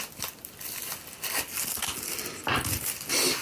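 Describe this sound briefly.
Wrapping on a pack of game cards being torn open.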